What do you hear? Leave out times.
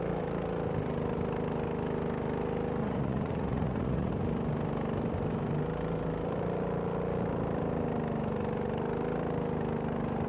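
Small vehicle engine running continuously under way across sand, its pitch shifting up and down with the throttle.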